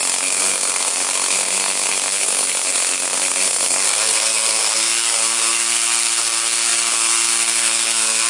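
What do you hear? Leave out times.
DLA 56cc single-cylinder two-stroke petrol engine of an RC model plane running on its first start. It idles with a rapid popping, is revved up briefly a couple of times.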